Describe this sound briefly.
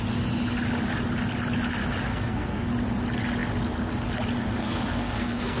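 Low, steady hum of a large container ship's engines as it passes close by, with wind buffeting the microphone.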